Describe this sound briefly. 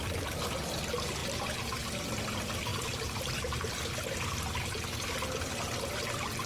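Water trickling and splashing steadily from a floating marble sphere fountain, welling out from under the 12-inch ball and spilling over a stone base into the basin.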